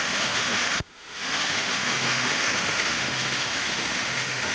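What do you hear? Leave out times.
1934 Aveling & Porter AD class steam road roller running as it moves across the grass, under a steady rushing noise.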